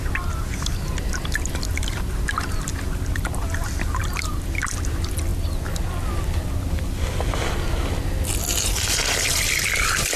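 Coarse feeder groundbait being stirred by hand in a bucket: faint scattered rustles and ticks, then a louder hissing rustle that builds over the last two seconds.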